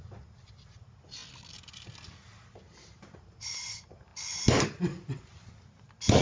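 Handheld gas torch being fired: trigger igniter clicks and several short bursts of gas hiss, one with a faint whistle, the loudest two in the second half.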